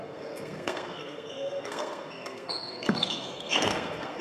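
Badminton court sounds in a sports hall: shoes squeaking on the court floor and sharp taps and thuds, loudest about three to four seconds in, over a steady hum.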